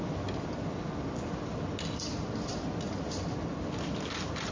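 Steady hum of a large hall, with a handful of short, sharp clicks from about two seconds in, the loudest a close pair near the end.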